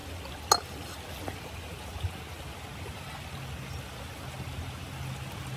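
Steady rushing of a shallow stream running over rocks. A single sharp click comes about a second in, and a fainter knock a little after two seconds.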